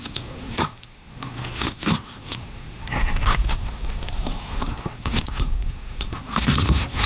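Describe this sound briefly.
Utility knife slitting the filament strapping tape along a cardboard box's seam.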